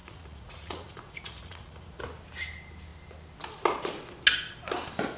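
Tennis balls struck by rackets during a doubles rally: sharp pops spaced about a second apart, coming faster near the end with three in quick succession, the loudest about three and a half seconds in. A steady low hum runs underneath.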